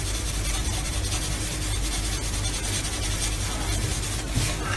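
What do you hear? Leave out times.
A Koh-i-Noor Tri-Tone coloured pencil scratching faintly and steadily across paper in small blending strokes, working colour over a watercolour layer.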